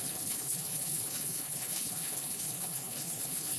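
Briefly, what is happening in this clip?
Onion and capsicum chunks frying in oil in a wok over a high flame, a steady, even sizzle.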